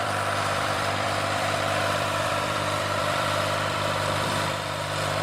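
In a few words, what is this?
tractor engine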